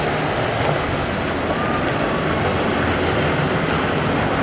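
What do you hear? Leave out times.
Heavy diesel dump trucks loaded with crushed concrete pulling away and driving past, their engines working under load with the engine note stepping in pitch.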